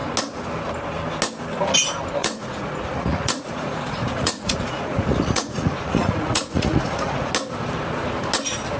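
Hand hammer striking red-hot chainsaw steel held in tongs on an anvil stake. It lands about a dozen sharp blows, roughly one a second, some of them ringing.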